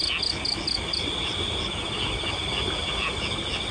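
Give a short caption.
Night chorus of crickets trilling steadily.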